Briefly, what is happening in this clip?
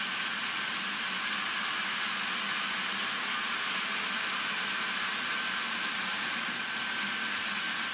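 Sawmill band-saw headrig running as it cuts a large log on the carriage.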